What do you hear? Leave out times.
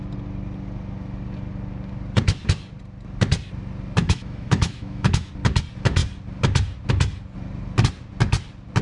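Pneumatic nail gun shooting nails into wooden siding: a few scattered shots.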